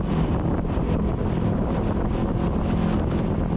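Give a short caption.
Motorcycle engine running steadily while riding, its note shifting a few times with speed, under heavy wind noise on the camera microphone, with the general noise of surrounding road traffic.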